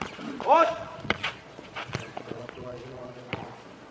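Several sharp thuds of a ball being kicked and bouncing on a clay court, with a short shout from a player just under a second in.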